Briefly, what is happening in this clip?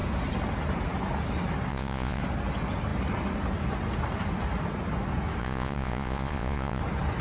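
Otis 2000 inclined travelator (moving walkway) running during a ride down, a steady low rumble from its moving pallets and drive.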